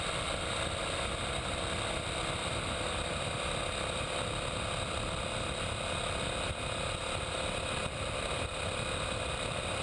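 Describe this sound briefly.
KTM 990 Adventure's V-twin engine running steadily while the motorcycle is ridden at road speed, with wind and road rumble over the bike-mounted camera.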